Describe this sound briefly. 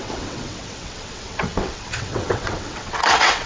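A string of separate clicks, knocks and light clinks as kitchen items are handled off to the side of the bowl.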